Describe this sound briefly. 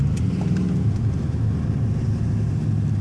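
2013 Mazdaspeed3's turbocharged 2.3-litre four-cylinder heard from inside the cabin through a muffler-deleted exhaust cut to a side exit, pulling through the revs while driving.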